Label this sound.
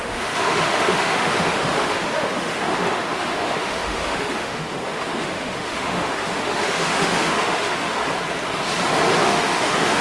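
sea water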